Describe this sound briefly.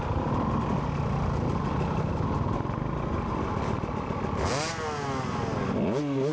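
Dirt bike engines running at low trail speed, the throttle opening and closing.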